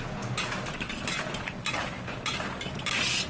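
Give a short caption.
Metal utensils clanking and scraping against pans and trays during cooking, in irregular sharp strikes over a steady low hum.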